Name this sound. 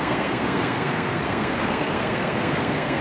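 river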